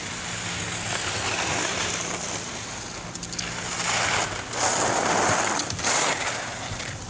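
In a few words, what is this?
skis on snow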